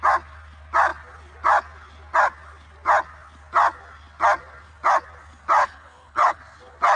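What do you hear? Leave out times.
German Shepherd barking at a helper's bite pillow during protection training.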